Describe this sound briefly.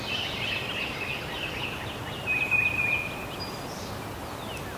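Outdoor nature ambience.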